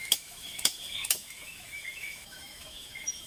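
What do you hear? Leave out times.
Night chorus of small chirping callers, rapid chirps repeating steadily in two pitches over a faint hiss.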